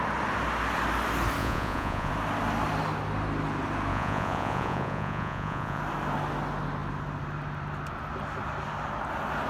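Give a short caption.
Road traffic: cars passing one after another on a busy street, the tyre and engine noise swelling and fading as each goes by.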